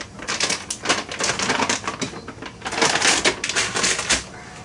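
Rapid clicking and rattling of something being handled, densest about three seconds in and dying away shortly before the end.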